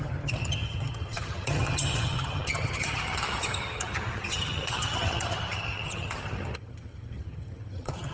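Table tennis rally: the ball clicking quickly back and forth off the rubber-faced bats and the table, with short squeaks of shoes on the court floor. The clicks stop about six seconds in, and start again near the end with the next serve.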